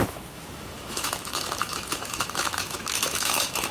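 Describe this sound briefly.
A bag rustling and crinkling in irregular bursts as small items are put back into it.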